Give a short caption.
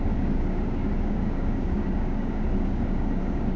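Interior running noise of a Scania articulated city bus with a compressed natural gas engine and ZF Ecolife automatic gearbox, heard from the passenger cabin: a steady, even drone of engine and rolling noise with a faint steady high tone above it.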